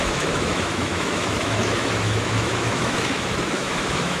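Steady outdoor rushing noise of moving air and water, with a low hum that fades in and out.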